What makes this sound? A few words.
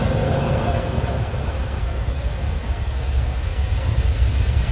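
drone music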